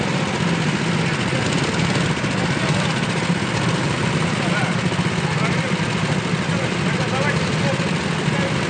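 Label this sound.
go-kart engine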